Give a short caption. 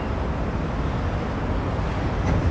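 Steady road traffic noise of a busy city street.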